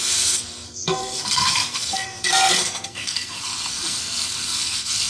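Brass pots being scoured with ash and handled: gritty scrubbing and scraping, with the brass clinking and ringing briefly about a second in and again around two and a half seconds in.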